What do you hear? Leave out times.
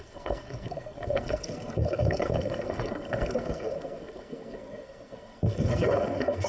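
Scuba diver breathing through a regulator underwater: a steady gurgle of bubbles.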